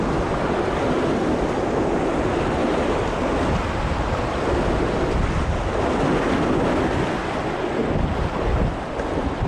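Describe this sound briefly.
Rushing river water, a steady roar of whitewater, with wind buffeting the microphone in irregular low thumps.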